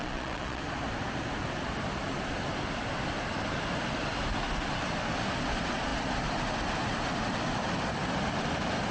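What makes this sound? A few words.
weir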